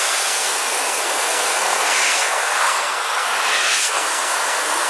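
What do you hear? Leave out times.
Shelandy car and motorcycle blower dryer running, a steady rush of air from its nozzle as it blows water off a car's hard plastic running board. The hiss swells briefly a few times as the nozzle moves over the surface.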